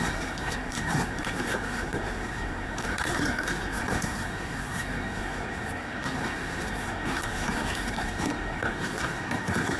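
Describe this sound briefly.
Cardboard retail box being handled and opened by hand: scattered taps, scrapes and rustles of the cardboard flaps.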